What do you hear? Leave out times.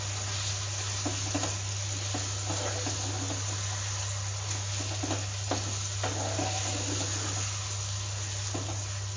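Chicken pieces sizzling in a frying pan as a wooden spatula stirs and scrapes them through a thick cashew, almond and tomato paste, with scattered knocks of the spatula against the pan. A steady low hum runs underneath.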